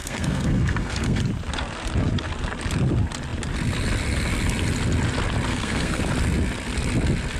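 Mountain bike rolling over a dirt and gravel trail: a low, uneven tyre rumble with wind buffeting the microphone. Clicks and rattles from the bike over stones come mostly in the first half, and the noise grows steadier after that.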